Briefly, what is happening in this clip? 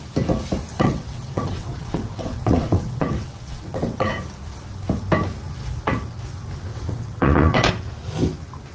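Olives frying in a pan with a faint steady sizzle, under many sharp kitchen knocks.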